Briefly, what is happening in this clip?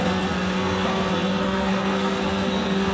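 Small bullet-style personal blender running, grinding dried prunes and apples into a thick paste, with a steady motor hum.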